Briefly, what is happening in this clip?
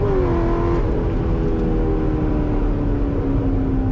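A 2008 Corvette Z06's 7.0-litre LS7 V8 is pulling hard under acceleration, heard from inside the cabin.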